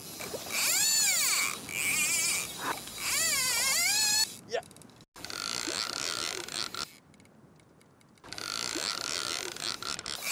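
Fly reel's click drag buzzing as a hooked fish pulls line off the spool, in several runs whose pitch rises and falls with the fish's speed, one of them wavering rapidly, with short pauses between.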